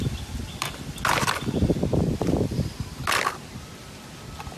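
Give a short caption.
Muddy toy vehicles knocking and clacking as they are lifted off a concrete ledge and dropped one by one into a plastic laundry basket.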